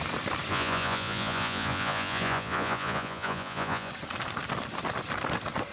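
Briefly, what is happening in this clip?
Wind rushing and buffeting over the microphone on a moving Suzuki V-Strom DL650 motorcycle, with its V-twin engine running underneath. The buffeting comes in irregular gusts and crackles.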